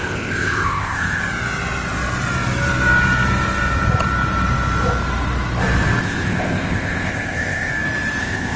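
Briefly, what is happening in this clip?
Electric motor and propeller of an FMS P-47 1.4 m foam RC model whining in flight, the pitch gliding up and down with throttle and passes.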